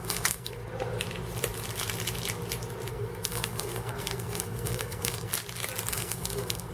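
Crinkling and crackling of a small shiny plastic Shopkins blind bag being squeezed and worked open by hand, many quick rustles throughout, over a low steady hum.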